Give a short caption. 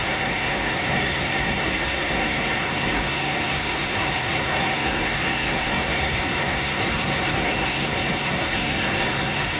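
Carpet cleaning machine running steadily, an even hum with several constant tones and no change in speed.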